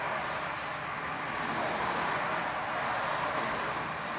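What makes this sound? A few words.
noise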